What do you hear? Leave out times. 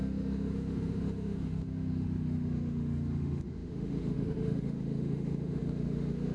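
Motorcycle engine heard from the rider's onboard camera at town speed.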